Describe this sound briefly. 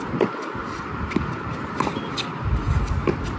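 Tennis ball being struck by racquets and bouncing on a hard court in a groundstroke rally.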